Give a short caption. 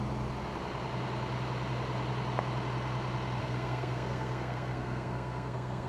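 A large vehicle's engine idling steadily in the background, a continuous low hum.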